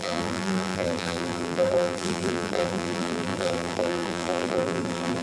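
Blitz chess being played: wooden chess pieces are set down hard on a wooden board and the chess clock's buttons are pressed, making a quick, irregular series of sharp clicks and knocks, about two a second.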